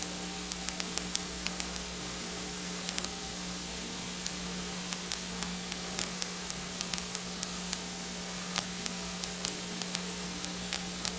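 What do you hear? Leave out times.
Steady hiss with a constant low hum and faint crackles: the background noise of a silent home-movie transfer, with no sound from the scene itself.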